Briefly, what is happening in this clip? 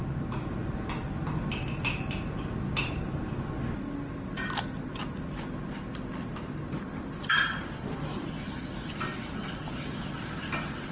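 Scattered clinks and taps of dishes and cutlery over a steady room hum, with two louder ringing clinks.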